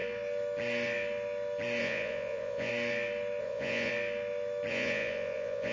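Timer's loud siren-type alarm: a wail held on a steady pitch, with a pulsing tone repeating about once a second.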